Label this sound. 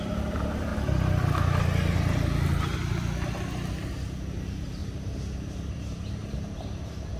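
background rumble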